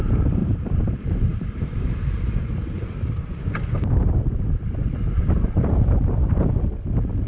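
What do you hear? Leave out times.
Wind buffeting the microphone of a handlebar-mounted camera on a moving e-bike, a steady low rumble throughout.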